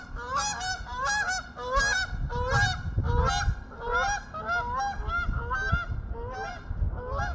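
A flock of geese honking loudly as they fly past, many overlapping calls several times a second without a break.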